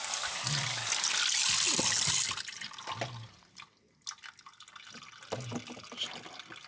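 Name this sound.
water tap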